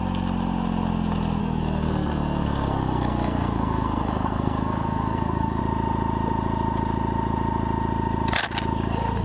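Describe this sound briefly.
Side-by-side utility vehicle's engine running and growing steadily louder.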